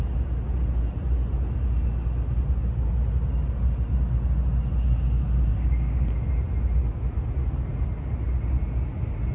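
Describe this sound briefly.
Inside the cabin of a Shinkansen Kodama train running on the line.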